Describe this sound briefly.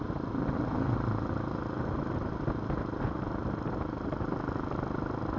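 TaoTao TBR7 dirt bike's engine running while riding on the road, with wind rush on the microphone.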